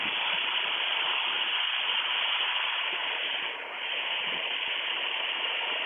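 Steady cabin noise of a Piper Comanche 250 in descent, an even hiss of engine and airflow, dipping briefly about three and a half seconds in.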